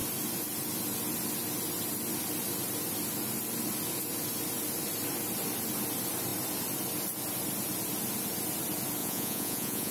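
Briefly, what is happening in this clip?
High-pressure water jets from the nozzles of an automatic bike-wash machine's spray arch, hissing steadily over a motorcycle, with a steady low hum underneath.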